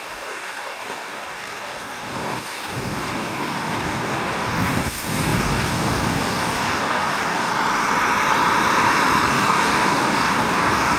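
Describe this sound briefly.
Steady rush of running water, with a couple of faint ticks.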